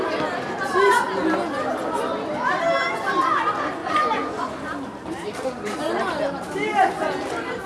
Cour, collège de Saint-Estève, Pyrénées-Orientales, France - Cour, à l'intercours
Dans la cour.
Passage d'élèves à l'intercours.
Preneur de son : Steven.